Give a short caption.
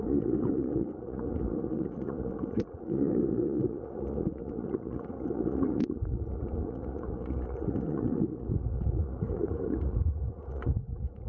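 Muffled water noise picked up by an underwater camera.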